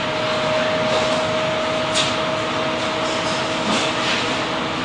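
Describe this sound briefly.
Steady fan noise of commercial kitchen ventilation.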